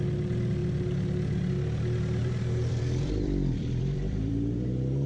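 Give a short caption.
Sportbike engine running at modest revs.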